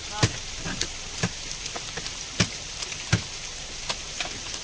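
Bits of ice and water pattering down on a frozen waterfall: scattered sharp ticks and knocks, four of them louder in the first half, over a steady high hiss.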